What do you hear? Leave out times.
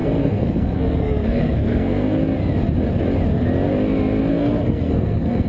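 Can-Am Renegade ATV's V-twin engine pulling along a trail.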